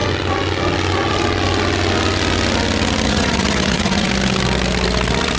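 Light airplane's piston engine and propeller running, growing louder from about two and a half seconds in with an even, pulsing beat.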